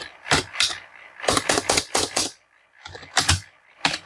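Keystrokes on a computer keyboard, typed in short irregular bursts with brief pauses between them, the quickest run of keys about midway.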